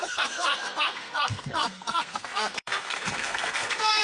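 Studio audience laughing and applauding after a joke, many voices over a wash of clapping, with a sudden break in the sound near the three-quarter mark.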